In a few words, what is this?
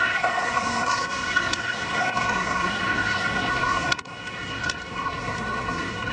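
ambulance siren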